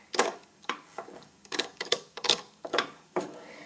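Rubber bands and a metal hook clicking and snapping against a plastic rainbow loom as the bands are worked off the pegs, a handful of irregular sharp clicks.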